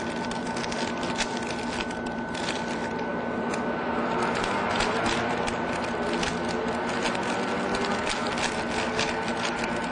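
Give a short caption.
Rapid plastic clicking and clacking of a mirror cube (bump cube) being turned by hand in a speed-solve, over a steady hum.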